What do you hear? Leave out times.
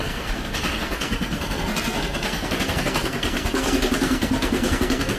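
A train running on the elevated railway overhead, heard from beneath the viaduct, with a rapid run of wheel clacks.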